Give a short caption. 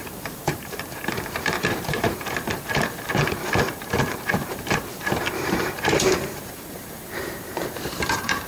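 Small hand screwdriver driving screws into a radio transmitter's plastic gimbal mount: irregular light clicks, ticks and scrapes of metal on plastic, with a few sharper knocks.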